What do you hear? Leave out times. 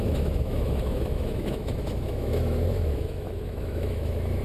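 BMW F800GS 798 cc parallel-twin engine running as the bike rides a gravel track, with rough low rumble from the ride.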